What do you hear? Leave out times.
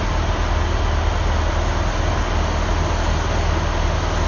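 Vohl VL-350 loader-mounted snow blower, driven by its 350 hp John Deere diesel engine, running steadily while throwing snow, together with the diesel engine of the Cat 950E wheel loader carrying it. A continuous deep engine drone with a rushing hiss of snow over it.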